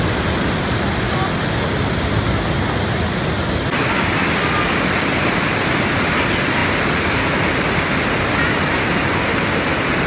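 Waterfall: a steady rush of river water pouring through a rock chute into a pool. The hiss of the water grows brighter about three and a half seconds in.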